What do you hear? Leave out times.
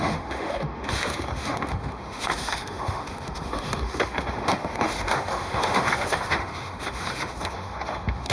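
Peel-and-stick butyl flashing tape being handled and applied on a roof: irregular crackles, scrapes and rustles.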